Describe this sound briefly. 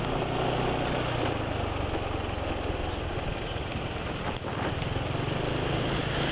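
Automatic scooter's engine running while riding at about 20 to 30 km/h, with wind and road noise. In the first part a high whine rises slowly in pitch.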